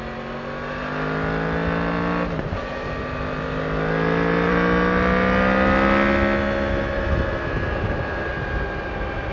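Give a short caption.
Yamaha MT-10's crossplane inline-four engine on its stock exhaust, picked up by a recorder in the rider's backpack.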